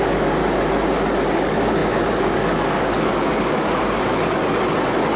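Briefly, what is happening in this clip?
Diesel locomotive engine running steadily at idle, close by, with a constant low hum.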